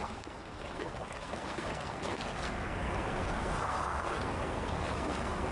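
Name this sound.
ambience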